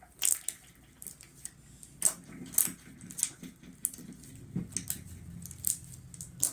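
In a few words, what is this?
slime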